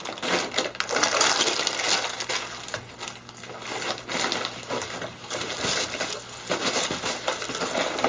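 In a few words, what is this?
packaging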